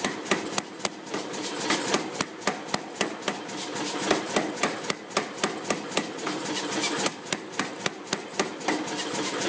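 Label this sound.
power hammer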